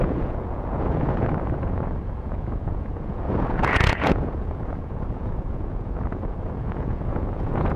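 Wind rushing over a helmet-mounted action camera's microphone while riding an e-bike, with two sharper gusts, one at the start and one about four seconds in.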